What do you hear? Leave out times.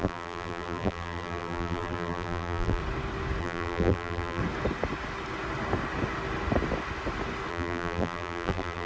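Vehicle driving along a motorway: a steady low road-and-engine rumble with a constant hum, broken by irregular short thumps.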